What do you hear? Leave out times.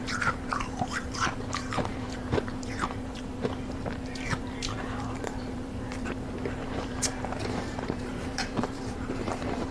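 Close-miked crunching and chewing of powdery blender-crushed ice, with irregular crisp crunches all the way through.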